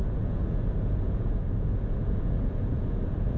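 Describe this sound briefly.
Steady cabin noise of a BMW 118d cruising on the motorway at 160 km/h: an even low rumble of road, wind and the four-cylinder diesel engine at constant speed.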